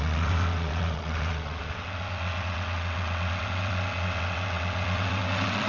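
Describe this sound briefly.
Fiat 980 tractor's diesel engine running and revving, its pitch rising a couple of times.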